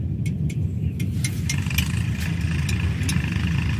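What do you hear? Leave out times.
Steady low outdoor rumble.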